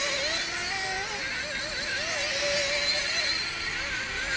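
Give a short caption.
Several 1/8-scale nitro buggy engines running at once, a buzzing whine that rises and falls in pitch as the cars throttle on and off around the track.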